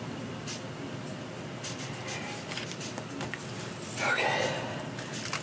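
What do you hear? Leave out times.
Handling a small RC rock crawler and a screwdriver on the bench: light clicks and taps of plastic and metal parts.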